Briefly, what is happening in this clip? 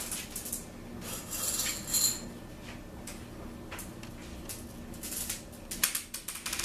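Scattered small clicks, clinks and rustles as candy pieces are handled and dropped onto an ice cream cake in a metal springform pan, over a faint steady low hum.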